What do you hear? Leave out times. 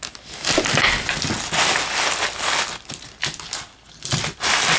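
Clear plastic wrapping on a new handbag's handles crinkling as the bag is handled, in irregular rustling bursts with short pauses.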